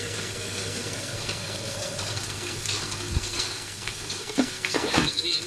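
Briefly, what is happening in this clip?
Water running steadily from a kitchen tap.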